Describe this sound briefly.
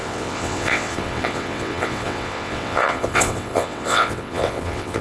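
A kitchen knife slicing soft boiled taro root on a wooden chopping board, a few light knocks of the blade on the board.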